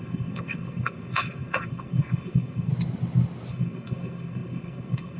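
Computer mouse clicking a few times at irregular intervals, with a louder pair about a second in, over a faint low steady hum.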